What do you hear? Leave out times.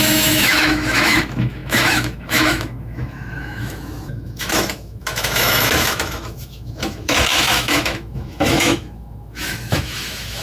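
Cordless screwdriver running in short bursts.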